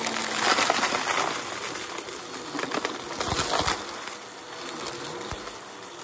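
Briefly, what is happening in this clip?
Upright vacuum cleaner running and sucking up a thick layer of confetti from a shag carpet. The steady motor whine is overlaid by a dense crackle and clatter of confetti pieces rattling up through the machine.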